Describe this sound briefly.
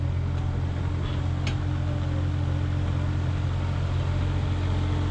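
Kubota KX040-4 mini excavator's three-cylinder diesel engine running steadily under hydraulic load.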